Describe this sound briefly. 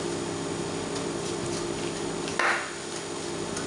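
Small wooden toy parts handled and fitted together by hand.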